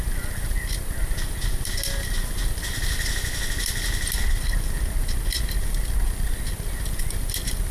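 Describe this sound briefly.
Irregular sharp mechanical clicks and ticks, some coming in quick clusters, over a steady low rumble.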